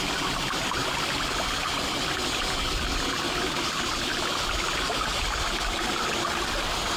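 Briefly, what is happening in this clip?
Steady outdoor ambience: a continuous rushing hiss with fine crackles and some uneven low rumble, like water trickling along with wind on the microphone.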